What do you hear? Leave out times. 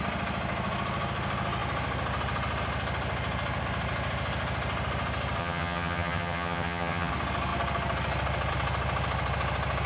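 Small 496 cc diesel engine of an Agro-Car rural utility vehicle idling steadily.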